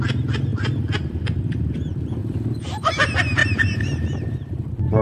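Two runs of rapid, high-pitched giggling laughter over a motorcycle's engine running steadily at road speed.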